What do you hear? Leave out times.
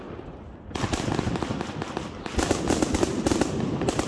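Consumer aerial fireworks.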